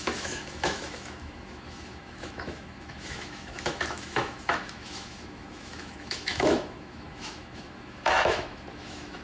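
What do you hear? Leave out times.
A metal sheet pan clattering against a stone countertop and a wooden cutting board as it is shifted and a large raw turkey is set onto it. Three sharp knocks.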